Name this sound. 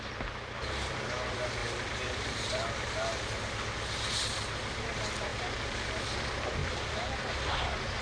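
vehicle engine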